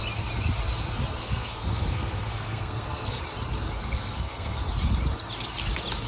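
Insects buzzing in one steady high-pitched trill that breaks off for a moment about two and a half seconds in, over a low steady rumble.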